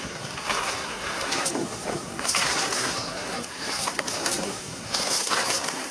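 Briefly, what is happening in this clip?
Mondraker Foxy Carbon RR 29 mountain bike riding fast down a dirt trail: knobby tyres crunching and rolling over dirt and loose gravel, a continuous rushing noise that surges and dips with speed and bumps.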